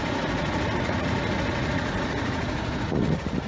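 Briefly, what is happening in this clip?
MAN TGX 26.440 truck's straight-six diesel engine idling steadily.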